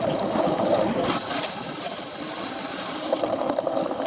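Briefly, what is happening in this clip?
Cyclocross bike being raced off-road, heard from its rider's onboard camera.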